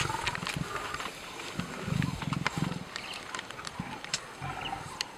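Male lion growling low while carrying a warthog carcass in its jaws, a few deep rumbles in the middle.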